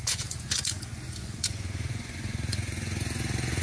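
A small engine running steadily and growing gradually louder, with a few sharp clicks in the first two seconds.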